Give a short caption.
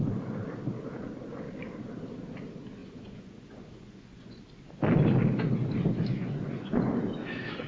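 Artillery explosions heard from inside a dugout.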